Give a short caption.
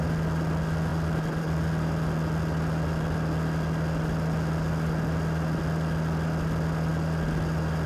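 Suzuki DL650 V-Strom's V-twin engine running at a steady cruise, an unchanging hum with road and wind noise underneath.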